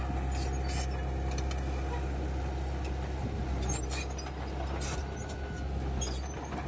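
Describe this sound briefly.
Komatsu D31P crawler bulldozer's diesel engine running steadily, with the steel tracks clanking and squealing as it works.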